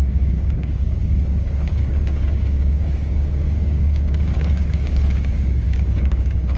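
Steady low engine and road rumble of a car being driven, heard from inside the cabin.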